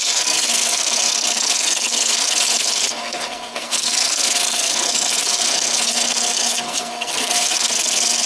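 Hand sanding with a small piece of sandpaper, rubbing padauk splines flush with the maple segments of a wooden clock dial: a steady hiss in three long spells, broken by short pauses about two and a half and six and a half seconds in.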